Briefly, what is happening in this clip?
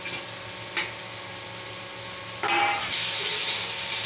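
Peas and carrots sizzling in hot oil in an aluminium kadhai while a steel spatula stirs them, with a few sharp clicks of the spatula against the pan.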